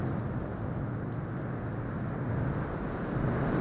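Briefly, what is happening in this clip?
Airflow rushing over the microphone of a camera mounted on a foam Multiplex Easy Glider RC model in flight: a continuous low rumbling noise that swells and fades as the model banks and changes speed.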